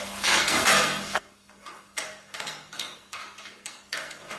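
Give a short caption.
Hands and a small tool working on the metal parts of a black box-shaped appliance.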